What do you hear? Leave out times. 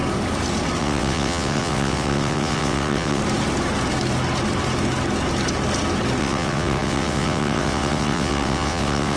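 Kubota M4-071D tractor's diesel engine running steadily while it pulls a Woods BW12 twelve-foot batwing rotary mower along a trail.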